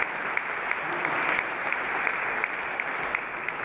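Audience applauding: many people clapping steadily, with single sharper claps standing out several times a second.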